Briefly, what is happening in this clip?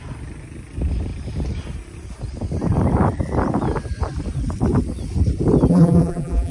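Roosters crowing several times, over a steady low rumble.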